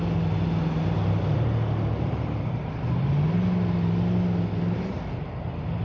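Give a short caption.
Motorcycle engine running under way with steady wind and road noise.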